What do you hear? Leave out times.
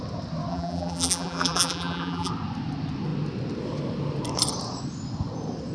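Open-air plaza ambience.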